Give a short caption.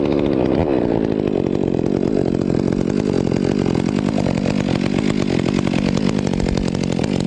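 Chainsaw running under load, cutting a notch into an oak trunk. It runs steadily for nearly the whole time.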